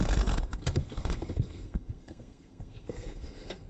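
Small plastic parts of a Peco code 75 point being handled as its tie-bar spring is taken out. A quick run of light clicks and scrapes comes in the first two seconds, then a few faint ticks.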